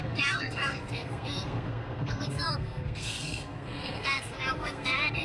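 Steady low rumble of a car's road and engine noise heard inside the cabin, with a young child talking in a high voice over it in short phrases.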